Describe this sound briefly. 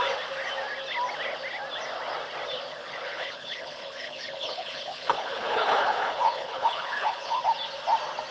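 Wild birds chirping and calling in a steady chorus.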